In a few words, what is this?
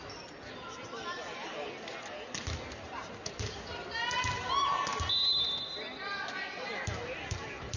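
volleyball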